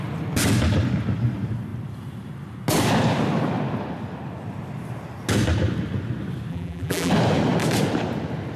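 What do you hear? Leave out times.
Black Cat Magnum artillery shell fireworks being fired in succession.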